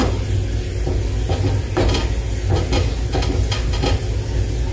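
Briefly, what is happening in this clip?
A utensil scraping and tapping against a skillet as browning ground beef is chopped into small pieces, with irregular clicks throughout and light sizzling, over a steady low hum.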